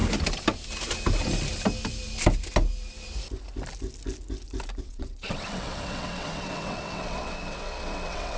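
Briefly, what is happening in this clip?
Hand tools striking and prying at a wooden boat frame to work stubborn copper nails loose: a long run of sharp knocks and cracks of wood.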